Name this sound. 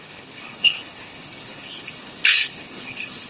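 bird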